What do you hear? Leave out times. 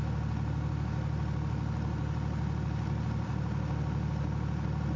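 Towboat's engine running steadily at an even speed under load while towing a sailboat on a line.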